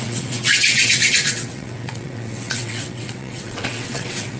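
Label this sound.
hands rubbing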